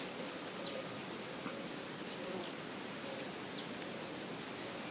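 Steady high-pitched insect drone, with a few short falling bird chirps scattered over it.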